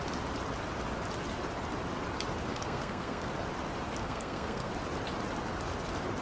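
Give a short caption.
Steady rain-like hiss with scattered small, sharp ticks.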